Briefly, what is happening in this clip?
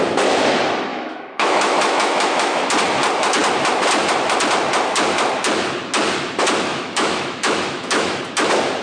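Draco AK-pattern 7.62×39 pistol fired repeatedly at an indoor range.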